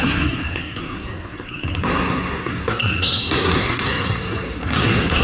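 Badminton being played on an indoor court: several sharp racket-on-shuttlecock hits about a second apart, mixed with short high squeaks of court shoes skidding on the floor.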